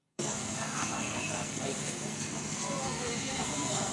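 Roadside ambience starting just under half a second in after a brief silence: a steady hum of traffic with faint voices talking in the background.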